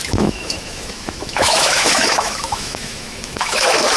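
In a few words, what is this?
footsteps in water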